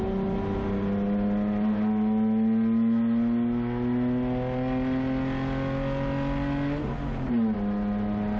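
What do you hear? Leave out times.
A BMW 635CSI's 3.5-litre straight-six running hard, heard from inside the stripped race car's cabin.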